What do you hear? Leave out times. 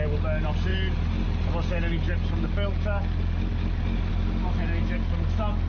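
Kawasaki ZX-10R inline-four engine idling steadily on fresh oil, run after a clutch change to check for leaks.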